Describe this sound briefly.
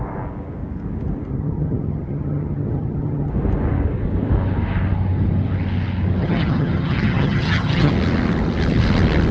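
MQ-9 Reaper drone's turboprop engine flying past low overhead.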